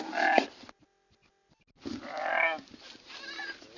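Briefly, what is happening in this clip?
Sheep in a flock bleating, about four separate calls with a short silent gap after the first.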